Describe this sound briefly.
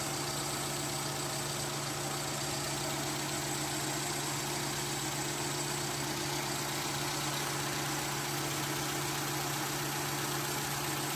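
Carbureted Suzuki Esteem 1.3-litre four-cylinder engine idling steadily after a rebuild with new oversize pistons and rings.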